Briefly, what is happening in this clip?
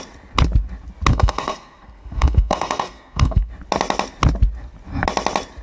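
Close military rifle fire: single shots and short rapid bursts of two to five rounds, going on throughout with only brief pauses, each shot echoing off the hillside.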